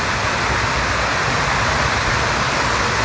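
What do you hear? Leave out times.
A mountain stream running high with a lot of water: a steady, even rush of flowing water.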